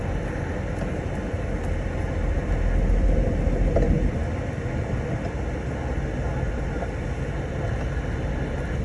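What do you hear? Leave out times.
Steady engine and road rumble heard from inside a truck's cab as it drives slowly.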